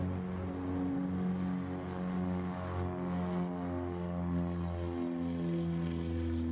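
Piper PA-34-200T Seneca II twin-engine piston aircraft at full takeoff power on its takeoff roll. Both engines and propellers make a loud, steady drone, with a slow wavering beat between the two engines.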